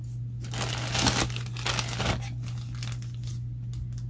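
Packaging crinkling and rustling as it is handled, in irregular crackles starting just under a second in.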